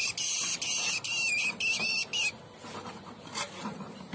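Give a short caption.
Woodchat shrike fledglings begging for food.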